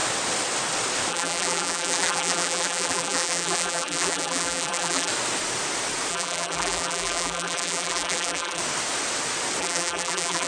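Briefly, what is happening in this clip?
Small waterfall pouring over a rock ledge into a pool: a steady, even rush of falling water.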